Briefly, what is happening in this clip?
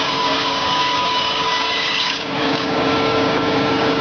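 FIMAKSAN Fİ.8 HTYA-6 hydraulic lumber edger running, a loud, steady machine noise with several held tones.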